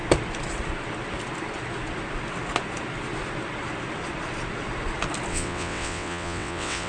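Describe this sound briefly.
A paper envelope being slit and torn open with a snap-off box cutter: light rustling with scattered sharp clicks and taps.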